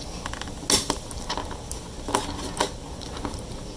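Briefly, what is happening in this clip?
Small plastic Lego pieces clicking as fingers press rounded 1x1 pieces onto 2x2 round plates: a few short sharp clicks.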